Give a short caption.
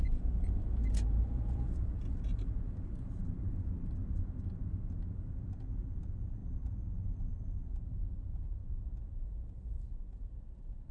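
Car being driven in city traffic, heard from inside the closed cabin. A low engine and road rumble swells as the car speeds up.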